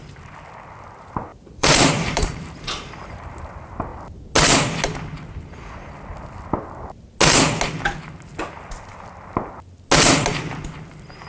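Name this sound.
rifle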